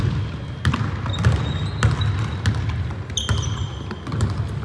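Basketball dribbled on a hardwood gym floor: sharp bounces every half second to a second, ringing in the large hall over the players' footfalls. Basketball sneakers squeak on the floor, most sharply about three and a half seconds in.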